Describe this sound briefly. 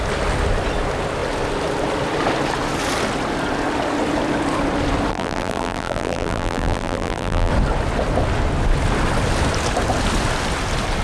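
Sea water rushing and splashing around concrete pier pilings and lapping against jetty rocks.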